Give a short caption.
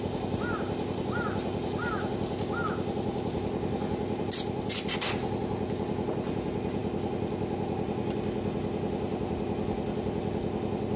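Suzuki K6A 658 cc three-cylinder engine idling steadily.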